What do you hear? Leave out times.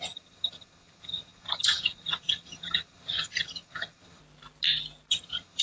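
Close-miked mouth sounds of someone eating soft, milk-soaked rasmalai: wet chewing and lip smacks heard as scattered short clicks with brief quiet gaps.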